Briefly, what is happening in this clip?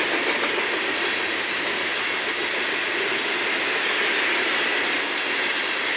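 Freight train cars rolling past close by: a steady, loud rush and rumble of steel wheels on rail from open hopper cars.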